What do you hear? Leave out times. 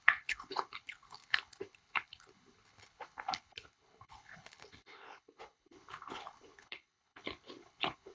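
Close-miked chewing of a bite of Oreo cheese tart: a dense run of small crunches.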